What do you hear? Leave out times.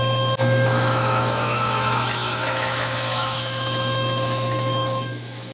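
Table saw running with its blade cutting a quarter-inch channel through a wooden block.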